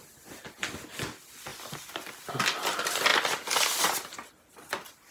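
Paper rustling and crinkling as a folded sheet of paper is opened out by hand: soft scattered rustles and clicks at first, then a louder stretch of crinkling from about halfway through, lasting over a second.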